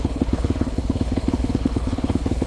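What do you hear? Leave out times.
Honda XR250 Tornado's single-cylinder engine running through a Belparts Classic aftermarket exhaust while riding at low speed.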